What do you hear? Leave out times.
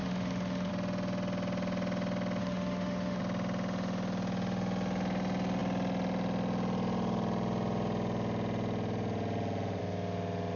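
Small 12-volt diaphragm pump of a soft wash rig running steadily, pumping wash solution out to a spray wand, with a continuous hum.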